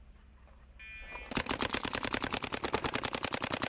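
Paintball marker firing in rapid, steady fire, about a dozen shots a second, starting suddenly about one and a half seconds in.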